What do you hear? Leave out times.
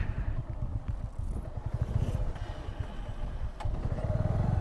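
Motorcycle engine running under way.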